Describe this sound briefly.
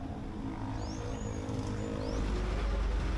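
Outdoor background.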